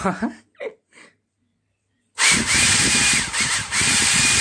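Small DC motor and fan from a Nova NHP-8100 hair dryer, run on a 42 V DC supply, spinning up at high speed about two seconds in: a high whine over a loud rush of air. The whine dips briefly, then holds steady.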